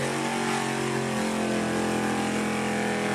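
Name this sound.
truck engine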